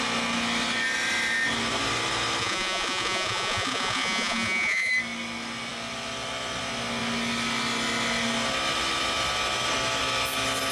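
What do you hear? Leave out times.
CNC mill-turn machine cutting a metal part with several tools in the cut at once: a steady machining whine with spindle tones.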